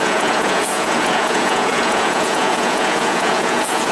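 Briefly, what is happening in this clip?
A CDH-210F-2 handkerchief tissue paper machine line running: a loud, steady, dense mechanical clatter from its rollers and folding and cutting gear, with occasional sharp clicks.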